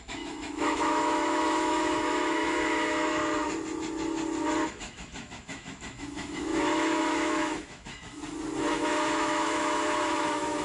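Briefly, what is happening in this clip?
Steam locomotive whistle sounding the grade-crossing signal from a 2-6-0 steam locomotive, No. 89: a long blast, a short one and a final long blast.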